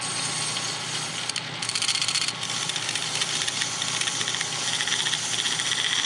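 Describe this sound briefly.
Metal lathe running with a steady hum while a hand file is held against the spinning metal workpiece to round its corner.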